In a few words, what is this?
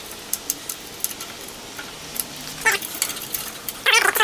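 cat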